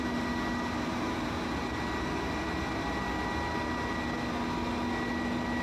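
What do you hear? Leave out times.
Robot vacuum cleaner running as it drives across a tiled floor.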